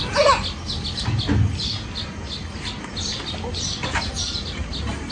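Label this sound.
chicken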